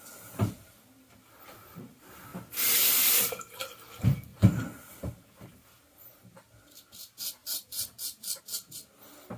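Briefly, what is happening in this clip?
A straight razor shaving lathered beard stubble.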